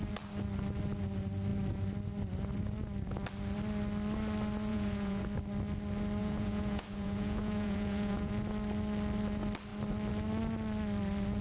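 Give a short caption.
Multirotor FPV drone's electric motors and propellers droning close to the onboard camera's microphone, a steady hum whose pitch wavers up and down as the throttle changes.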